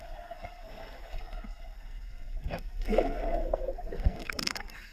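Swimming-pool water heard from underwater, muffled, with a steady low hum and a swell of water noise about three seconds in as a swimmer ducks under.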